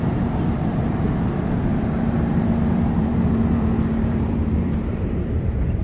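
A docked ferry's diesel engines running with a steady hum under a constant rush of machinery noise.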